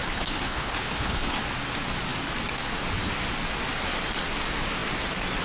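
Light rain: a faint steady hiss with scattered, irregular drip ticks.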